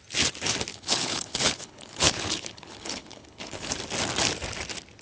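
Plastic bread bag crinkling and rustling in an irregular run as it is opened and slices of bread are pulled out.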